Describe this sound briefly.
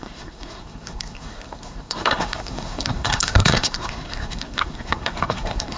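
A dog eating slowly from its bowl.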